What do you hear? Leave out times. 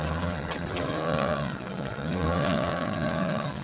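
Yamaha 15 hp outboard motor running in reverse gear, its revs rising and falling a few times.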